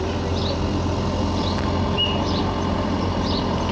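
Miniature railway locomotive running slowly with a steady low rumble as it pulls in, while a bird chirps over it in short high notes about once or twice a second.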